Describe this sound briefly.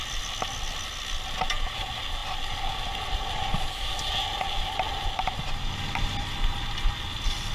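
Bicycle ride along a city road: rolling and wind noise on the microphone with traffic around, and scattered clicks and rattles from the bike.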